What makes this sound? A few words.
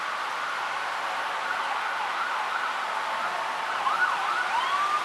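siren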